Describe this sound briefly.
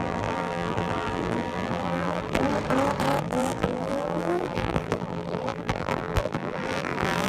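Drift cars' engines revving again and again, rising in pitch, with tyres squealing as the cars slide.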